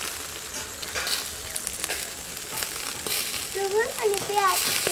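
Cooking oil dripping from a basting spoon onto hot charcoal under skewered whole chickens, sizzling with steady hiss and scattered crackles.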